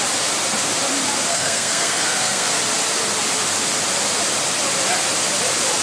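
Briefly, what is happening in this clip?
Steady rushing of an artificial waterfall running down a rock wall, with faint voices in the background.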